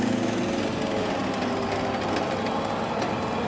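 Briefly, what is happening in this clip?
Tracked armoured vehicles driving past close by: diesel engines running under the rapid clatter of steel tracks on the road.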